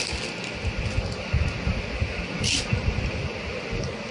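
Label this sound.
plastic wrapper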